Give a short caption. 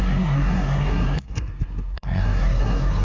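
Heavy recovery wrecker's diesel engine running steadily under load while its winches pull an overturned tanker upright, with a faint steady whine above the drone.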